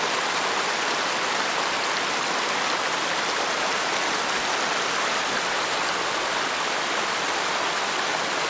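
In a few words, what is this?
stream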